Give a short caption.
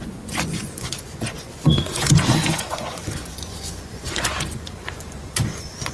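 Silicone spatula mixing potato slices through thick gram-flour batter in a glass bowl: irregular wet, sticky clicks and taps.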